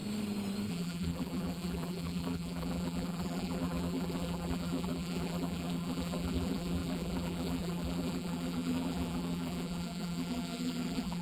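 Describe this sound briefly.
Small electric quadcopter motors and propellers buzzing steadily, heard through the onboard camera, with a high whine that wavers a little in pitch.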